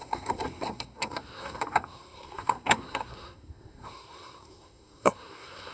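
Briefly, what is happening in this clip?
Hand work on a car's front wheel hub and driveshaft: metal clicks, knocks and rattling of parts and tools.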